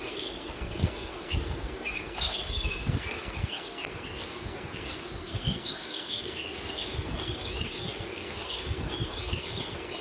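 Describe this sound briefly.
Forest birds singing, with many short overlapping chirps throughout, over a steady background hiss and frequent low bumps on the microphone.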